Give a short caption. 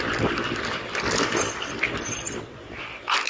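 Mountain bike rolling over a dry dirt road: tyres crunching on grit and the bike rattling over bumps, in irregular bursts.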